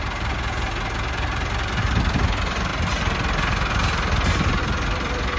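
Massey Ferguson 394H tractor's diesel engine running steadily, getting somewhat louder from about two seconds in.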